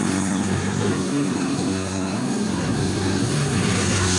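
Motor vehicle engine running steadily, heard from on board while moving: a low hum that grows a little louder near the end.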